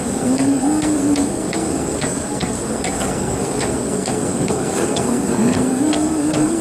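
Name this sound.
slime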